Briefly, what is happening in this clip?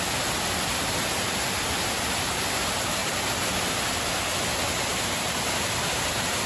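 Waterfall in full rainy-season flow, a steady rush of water over rock ledges.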